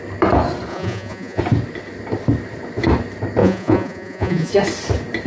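A spatula knocking and scraping against a cooking pot as a stiff mass of ugali dough is pressed and turned. The knocks come irregularly, about every half second.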